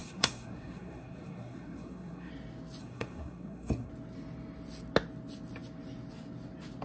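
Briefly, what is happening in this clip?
A few light clicks and clinks of kitchenware being handled on a counter while burger patties are made.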